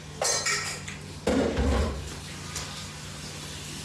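Close-up eating sounds of fried chicken meat being bitten and pulled off the bone: two short, loud bursts in the first two seconds, the second the louder.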